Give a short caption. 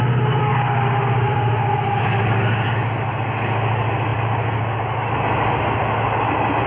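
A diesel-hauled express train running through the station at speed.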